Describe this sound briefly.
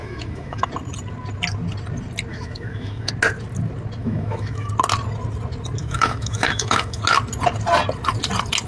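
Close-miked biting and chewing of a hard, crunchy food: a string of sharp crunches and clicks.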